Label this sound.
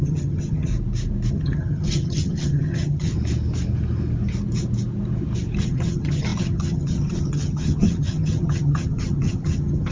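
paintbrush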